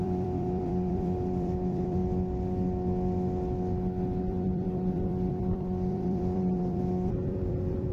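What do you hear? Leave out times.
A small motorboat's engine running at a steady cruising speed under way.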